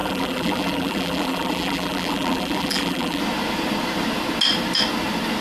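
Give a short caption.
Metal spoon clinking and scraping against a small bowl as crumb topping is spooned out onto batter.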